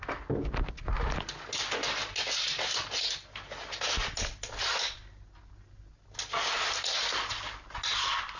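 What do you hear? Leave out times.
Cardboard box rustling and scraping as a cat pushes its head and front half inside it, in several long stretches with short pauses between.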